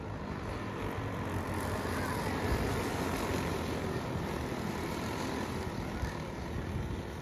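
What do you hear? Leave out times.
Engines of a pack of racing go-karts running hard around a dirt oval, the sound swelling and fading as the field circles.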